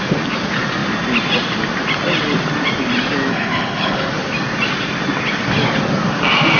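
Outdoor forest ambience with faint scattered chirps. A steady high buzz comes in near the end, and two sharp clicks follow just before the end.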